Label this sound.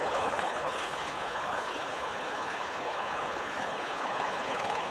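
passenger train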